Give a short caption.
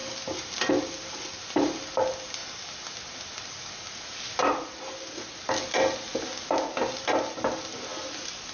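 Shallot pieces sizzling in oil in a pan while being stirred, the stirring utensil scraping and knocking on the pan in irregular strokes that ring briefly.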